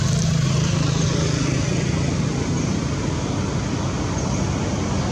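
A steady low motor hum over continuous background noise, with no breaks.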